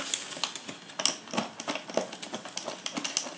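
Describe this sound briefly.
Rustling of a suitcase's fabric liner as it is held back by hand, with many small irregular clicks and taps as screws and washers are fitted by hand into a plastic handle bracket.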